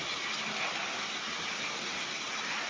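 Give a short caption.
3½-inch gauge live-steam model locomotive of the Heilan Lassie design, a Gresley Pacific, running along its track with steady chuffing and a hiss of steam.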